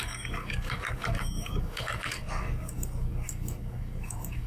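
Typing on a computer keyboard: a quick run of keystrokes in the first two and a half seconds, then a few scattered, fainter clicks.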